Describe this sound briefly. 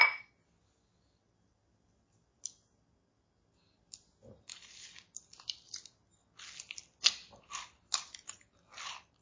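Enriched bread dough being squeezed and kneaded by hand to work in cubes of butter.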